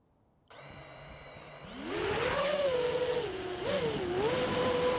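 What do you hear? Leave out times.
Emax Buzz racing quadcopter's brushless motors.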